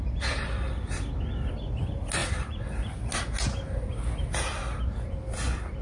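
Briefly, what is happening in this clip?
A person working through a silat form with kicks, knees and elbows: swishes of movement and several sharp slap-like impacts, a few of them in quick pairs, over a steady low rumble.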